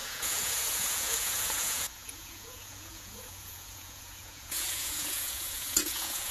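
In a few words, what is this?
frying food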